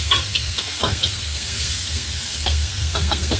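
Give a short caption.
Shrimp and garlic sizzling in hot oil in a metal wok, stirred with a slotted metal spatula that scrapes and clicks irregularly against the pan.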